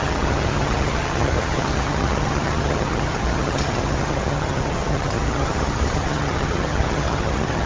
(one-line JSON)
{"title": "Lithuania, soundscape at the bunkers of lithuanian reistance partisans", "date": "2020-03-14 14:10:00", "description": "there was huge lithuanian partisans resistance against soviets in 1944-1945. people built underground bunkers to hide from and to fight with occupants. windy day at the remains of such bunker", "latitude": "55.55", "longitude": "24.21", "altitude": "64", "timezone": "Europe/Vilnius"}